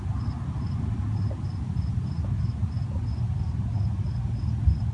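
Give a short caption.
A cricket chirping in short, evenly spaced high chirps, over a louder, steady low rumble.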